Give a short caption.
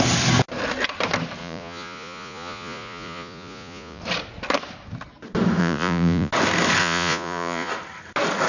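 Skateboard wheels rolling on pavement and concrete, with sharp clacks and smacks of the board hitting the ground.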